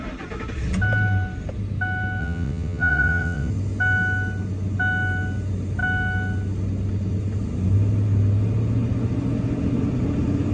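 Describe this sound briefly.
A thump.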